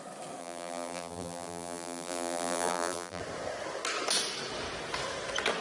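Skateboard wheels rolling on concrete, a steady grind that grows louder to about three seconds in and then stops abruptly. This is followed by sharp clacks of the board, a pair about four seconds in and another near the end.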